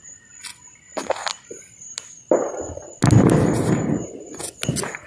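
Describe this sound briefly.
Aerial firework shells bursting at a distance: a string of booms at uneven intervals, each trailing off in a rolling rumble, with a few sharper cracks among them.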